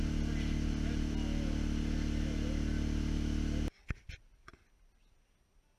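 Boat motor running steadily at speed, heard from inside the boat's covered cabin. It cuts off suddenly about four seconds in, leaving a quiet room with a few sharp knocks.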